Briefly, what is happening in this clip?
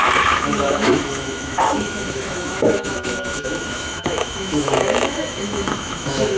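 A plastic blender jar being handled after blending.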